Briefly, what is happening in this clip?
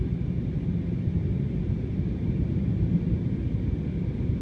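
Steady cabin noise of a jet airliner in flight, heard from a passenger seat: a deep, even rumble of engines and rushing air with a faint high whine running over it.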